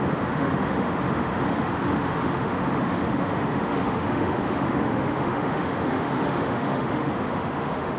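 Inland motor barge's engine running steadily: a constant drone with a low hum beneath a wash of noise.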